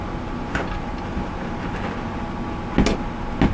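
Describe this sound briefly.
Scattered clicks and knocks of a computer power supply's sheet-metal case, internal board and plastic wire connectors being handled and pried apart.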